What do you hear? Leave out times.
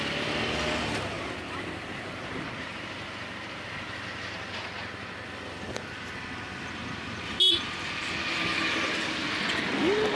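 Motorcycle riding along a road: engine running under steady wind and road noise.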